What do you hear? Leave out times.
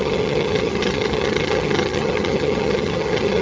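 Small electric motor of a rotating display turntable running with a steady hum.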